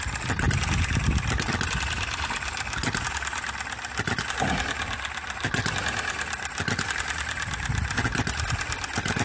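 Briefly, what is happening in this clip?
Enjomor model hit-and-miss petrol engine running on its governor, set with a weaker governor spring.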